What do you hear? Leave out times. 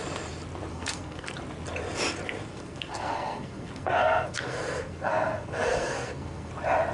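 Close chewing of fuchka (pani puri) stuffed with green chilies: crisp puffed shells crunching, with a string of short clicks and mouth sounds.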